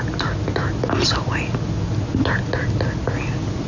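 Soft, close breathy mouth and whisper-like sounds with a string of faint, sharp clicks, about ten spread unevenly over four seconds.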